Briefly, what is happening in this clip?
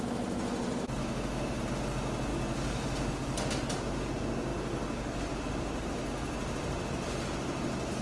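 A steady low mechanical hum, like an engine or motor running without pause.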